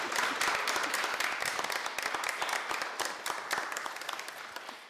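Audience applauding, a dense stream of hand claps that thins out and dies down near the end.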